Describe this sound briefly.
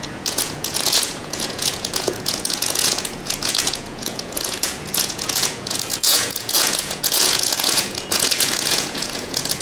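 Paper courier envelope and plastic packaging pouch crinkling and crackling as they are opened and unwrapped by hand.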